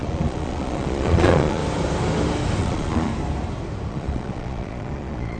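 Subaru Impreza 15S's 1.5-litre flat-four (boxer) engine, heard at the exhaust, free-revved sharply about a second in, blipped again more lightly about two and a half seconds in, then settling to a steady idle.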